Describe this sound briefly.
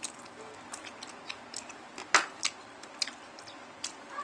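Close-up eating sounds of crispy deep-fried pork (lechon kawali and crispy pata) being bitten and chewed by two people: a rapid scatter of crackling crunches.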